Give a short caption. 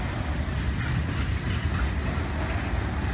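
Empty open-top freight wagons (Eas/Eaos/Eanos types) rolling past, their steel wheels running steadily over the rails.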